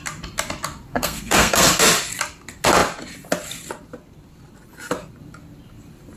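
Plastic keypad buttons of an ECG-019 caller-ID corded desk telephone clicking as they are pressed in quick succession. Then knocks and clunks of the phone's plastic body being picked up and turned over on a cardboard sheet, the loudest about two and a half seconds in and a last one about four and a half seconds in.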